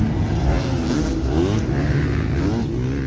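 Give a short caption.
Several motocross bikes racing, their engines revving up and down in overlapping waves with no let-up.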